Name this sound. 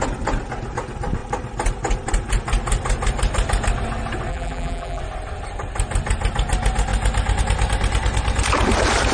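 tractor engine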